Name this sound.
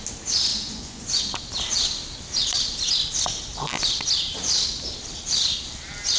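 horse hooves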